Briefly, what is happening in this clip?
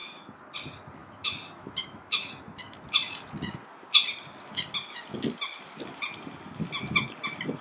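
Waterbirds on a lake calling.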